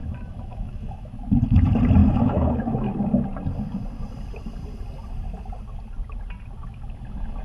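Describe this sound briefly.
A scuba diver breathing through an open-circuit regulator underwater.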